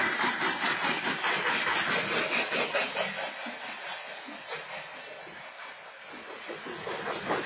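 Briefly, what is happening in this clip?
Freight train cars rolling past: a continuous fast clatter of steel wheels on the rails with hiss, swelling and fading in waves as the cars go by.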